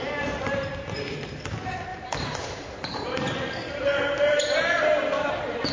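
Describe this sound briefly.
Basketball being dribbled on a hardwood gym floor, repeated sharp bounces, among spectators' voices and shouts ringing in the hall.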